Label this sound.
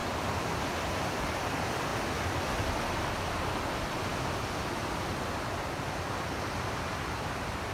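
car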